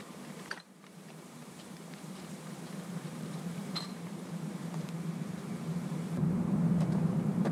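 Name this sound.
hum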